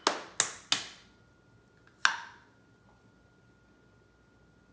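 Four sharp knocks on a glass baby-food jar, about a third of a second apart, as a hand strikes it to loosen the metal lid. About two seconds later comes one more click with a brief ringing tone.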